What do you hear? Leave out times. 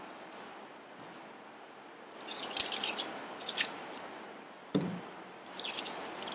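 Metal spatula clinking and scraping against a glass test tube and reagent bottle while cobalt(II) chloride crystals are scooped into the tube.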